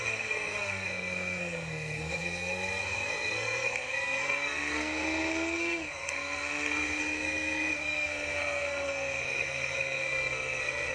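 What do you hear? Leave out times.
Suzuki GSX-R750 racing motorcycle's inline-four engine at racing speed, heard from onboard the bike.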